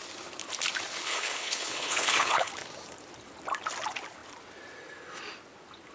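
Rustling of tall grass and shrub branches as a person pushes through them on foot, in several short swishes about 0.5, 2.2 and 3.5 seconds in, then quieter.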